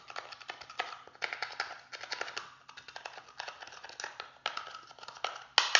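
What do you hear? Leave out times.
Slime being worked by hand, crackling and popping in dense bursts with short pauses between them.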